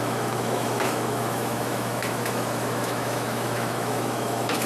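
Steady restaurant-kitchen background at the stove: a low hum under a hiss of cooking, broken by a few light clicks and taps about a second in, twice a little after two seconds, and once near the end.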